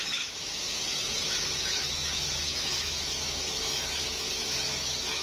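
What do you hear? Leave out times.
Motor-driven buffing wheel spinning against an iron pipe being polished, a steady hiss over the hum of the machine.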